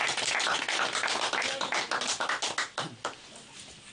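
A small audience applauding with dense hand claps that thin out and die away about three seconds in.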